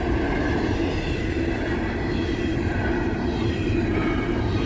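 Double-stack intermodal freight cars of a CSX train rolling past close by: a steady rumble and rattle of steel wheels on the rails.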